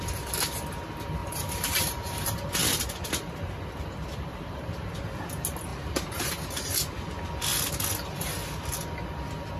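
Aluminium foil wrappers crinkling and rustling in short, scattered bursts as sandwiches are handled and eaten.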